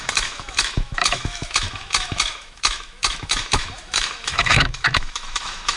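Airsoft gunfire: a run of sharp shots, irregularly spaced at about two or three a second.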